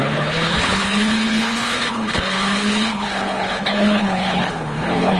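Cabin sound of a 500 hp Lancia Delta Integrale Evo2's turbocharged 2.0-litre four-cylinder under hard acceleration on track. The revs climb for about two seconds, break off briefly about two seconds in, then rise and fall again.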